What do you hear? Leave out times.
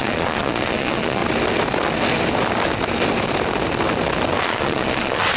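Snowmobile engine running under way, mixed with wind buffeting the microphone.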